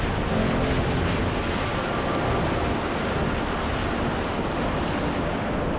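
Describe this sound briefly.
Loud, steady rushing of whitewater rapids churning around a kayak, with wind buffeting the camera microphone.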